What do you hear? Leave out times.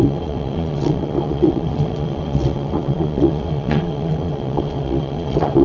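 A kitchen knife cutting watermelon over a metal tray, giving scattered sharp clicks and knocks.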